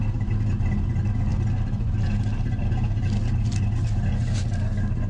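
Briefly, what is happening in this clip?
Turbocharged Ford 302 V8 in a 1987 Ford Ranger idling steadily.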